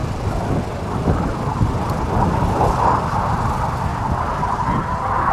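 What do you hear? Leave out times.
BAE Hawk jet trainers passing by in flight.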